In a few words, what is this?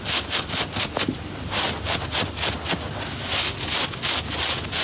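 rug scratching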